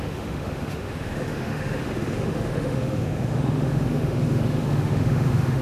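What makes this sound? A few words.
vehicle engine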